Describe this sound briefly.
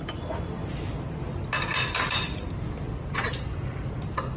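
Metal eating utensils clicking against a dish.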